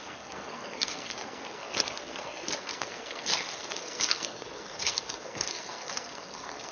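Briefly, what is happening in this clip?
A rain-swollen river rushing and trickling over shoreline rocks, a steady hiss of flowing water.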